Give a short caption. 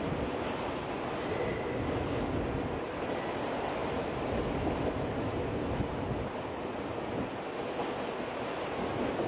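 Freight train cars rolling past on the track: a steady, loud rumble of wheels on rail.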